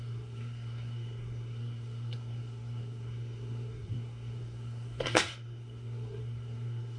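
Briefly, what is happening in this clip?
A steady low hum with no speech.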